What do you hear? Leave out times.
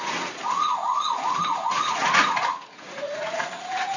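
Battery-powered toy siren sounding.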